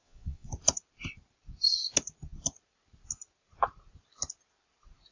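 Computer keyboard typing: faint, irregular key clicks as a short message is typed.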